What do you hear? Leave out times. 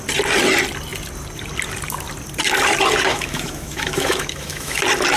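Ladle stirring and scooping soup in a metal cooking pot, the liquid splashing and trickling in four short bursts.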